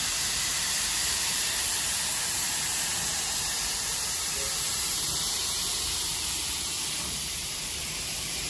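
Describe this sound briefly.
Victorian Railways R-class steam locomotive R711 standing at the platform, venting a steady hiss of steam.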